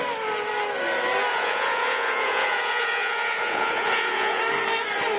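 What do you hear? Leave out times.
Several kartcross buggies racing, their high-revving motorcycle engines overlapping and rising and falling in pitch as they work around the dirt track.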